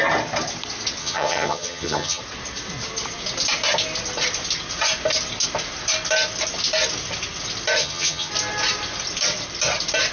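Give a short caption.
Egg-coated roti frying in a pan with a steady sizzling hiss.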